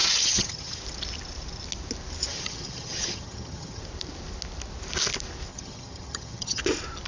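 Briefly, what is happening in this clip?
Plastic snack wrapper crinkling and crackling as a boot sole presses and grinds it against a wooden board.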